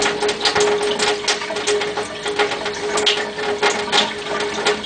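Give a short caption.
A dry cloth towel rubbed briskly over oily hands, a dense, irregular scratchy rustle, over a steady hum.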